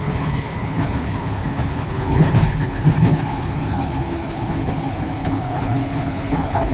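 Docklands Light Railway B07-stock train heard from inside the carriage: the steady running rumble of wheels on rail, with an electric motor whine that falls steadily in pitch as the train slows.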